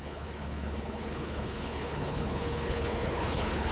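Semi truck's diesel engine idling steadily, a low even hum that grows a little louder toward the end.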